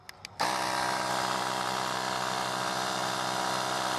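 DBPower 12V portable tire-inflator air compressor running unloaded with its hose free: a steady electric motor and pump hum. It cuts out at the start, two clicks sound, and it starts again just under half a second in, then runs at an even level.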